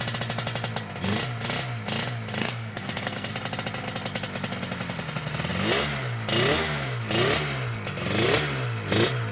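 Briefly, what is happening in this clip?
Classic racing motorcycle engine firing in two short bursts.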